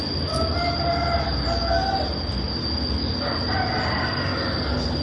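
A rooster crowing twice, faint and drawn out, about half a second in and again about three and a half seconds in, over a steady high insect drone and a low rumble.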